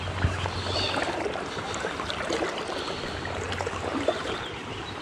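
Water running over a shallow, clear trout-river riffle, with small clicks and rustles from a spinning reel being wound.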